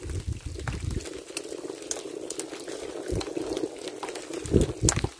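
Light drizzle pattering, with scattered sharp ticks of drops and low rumbles near the start and about four and a half seconds in.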